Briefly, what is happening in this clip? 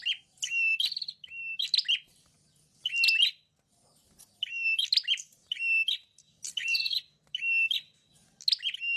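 Ashy tailorbird calling excitedly.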